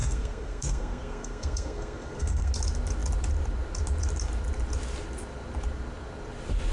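Typing on a computer keyboard: irregular runs of key clicks with dull thumps underneath.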